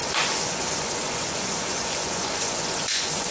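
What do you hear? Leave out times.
Steady fizzing of a hot aluminium, water and catalytic carbon mixture giving off hydrogen bubbles.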